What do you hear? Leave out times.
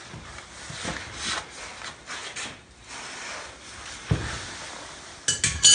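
Scattered light knocks, clicks and rubbing from hands and tools working a copper pipe joint being soldered.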